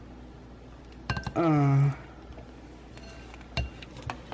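A plastic measuring spoon clinks against a glass mixing bowl a few times, the sharpest tap near the end, as soy sauce is measured into the bowl. About one and a half seconds in, a person makes a short hummed sound.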